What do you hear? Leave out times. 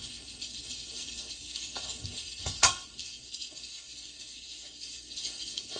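Steady background hiss with a few short knocks and thuds as ground pork and crumbled tofu go into a stainless steel mixing bowl.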